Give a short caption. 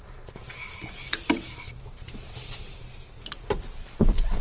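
Scattered clicks, taps and knocks as tins, a knife and a wooden cutting board are handled in food preparation.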